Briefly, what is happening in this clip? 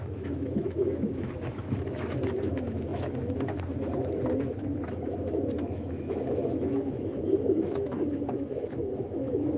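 A flock of domestic pigeons cooing continuously, many overlapping voices warbling together, with occasional light clicks and rustles.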